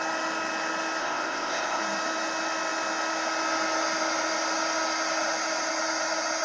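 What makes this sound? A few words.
heat gun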